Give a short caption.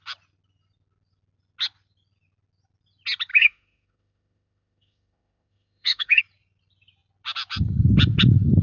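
Sooty-headed bulbul (kutilang) calling.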